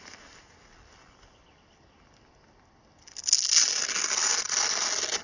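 Hook-and-loop (Velcro) strip on the Terra Nova Laser 20 Elite backpack's top collar being pulled apart: a loud rasping tear lasting about two seconds, starting about three and a half seconds in, after quiet handling of the fabric.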